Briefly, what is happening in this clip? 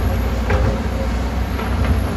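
Diesel engines of hydraulic excavators, among them a Komatsu PC200, running steadily with a low rumble while digging.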